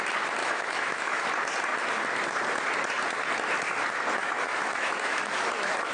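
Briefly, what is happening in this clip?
Sustained applause from a room full of people standing and clapping at once, starting suddenly and holding steady.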